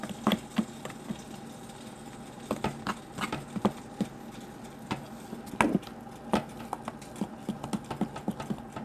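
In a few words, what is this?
faucet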